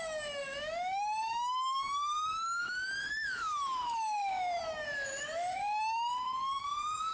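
Ambulance siren sounding a wail: one tone sweeping slowly down and up in pitch, each sweep lasting two to three seconds.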